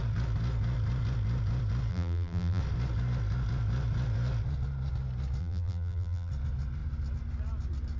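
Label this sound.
engine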